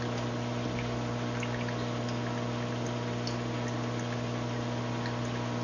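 Water trickling and dripping faintly in a paludarium, over a steady low hum.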